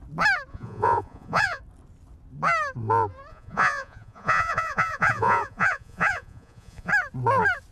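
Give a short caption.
Canada goose honking.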